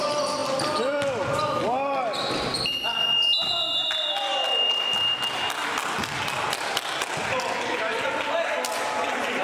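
A basketball bouncing on a gym floor among players' voices in the hall, with a high steady tone sounding for about three seconds, starting about two and a half seconds in.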